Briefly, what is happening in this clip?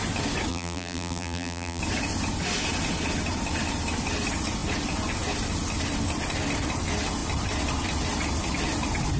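A steady hiss over a constant low rumble from a diesel locomotive approaching in the distance.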